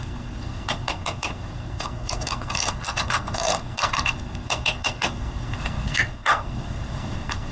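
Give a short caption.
A thin metal tool scraping and crumbling pressed powder makeup in its plastic compact pan: quick fine scratching.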